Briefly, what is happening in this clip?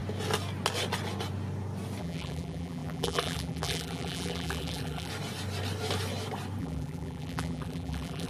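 Metal ladle stirring and scraping around a wok of simmering sauce.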